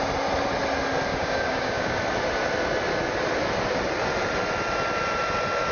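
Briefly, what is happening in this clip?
Merax FE-50 magnetic base drill's motor running as its annular cutter bores through a 10 mm steel plate, with a steady hum, a high whine and a dense cutting noise.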